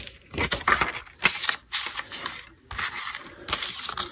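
A paper DVD insert rustling as it is handled against an open plastic DVD case, in short, irregular bursts with a few light clicks.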